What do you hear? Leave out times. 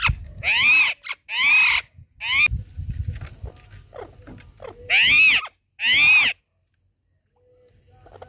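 Parrots giving loud calls, each rising and falling in pitch.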